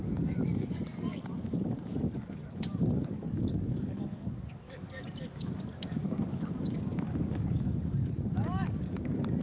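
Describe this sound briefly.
Football game on an artificial pitch: running footsteps and ball kicks as short knocks.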